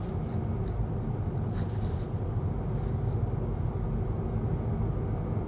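Steady low road and engine rumble inside the cabin of a moving Kia Seltos. A few short, faint high clicks come in the first half.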